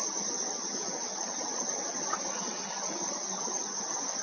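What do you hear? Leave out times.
A steady, high-pitched drone of summer insects that does not let up, with small shifts in its pitch a couple of times.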